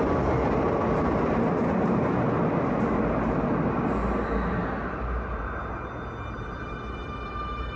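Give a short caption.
Subway train pulling out of an underground station.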